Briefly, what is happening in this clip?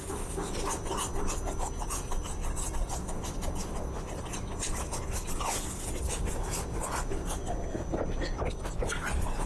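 Close-miked chewing of a crisp fried sesame ball: the crust crackles and crunches in many small snaps.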